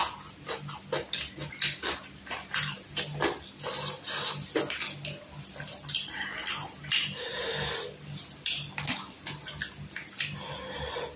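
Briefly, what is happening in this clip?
Close-up eating sounds of chicken biryani eaten by hand: chewing and wet mouth smacks, with fingers squishing through the rice.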